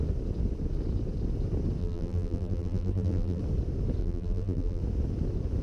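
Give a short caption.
Wind noise on the camera microphone of a Suzuki DR650 dual-sport motorcycle riding at road speed: a steady low rumble, with the bike's running mixed in.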